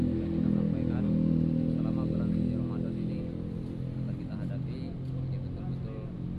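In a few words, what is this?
vehicle engine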